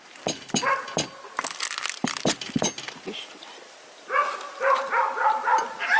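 Metal clicking and knocking against a glass baking dish as a knife and server cut and lift out portions of a coconut dessert. Then, about four seconds in, a turkey gobbling in a rapid warbling run.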